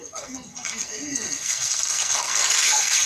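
Crinkly gift wrapping rustling and crackling as it is handled and pulled open by hand, growing louder with a sharp crackle about two and a half seconds in. A faint voice is heard at the start.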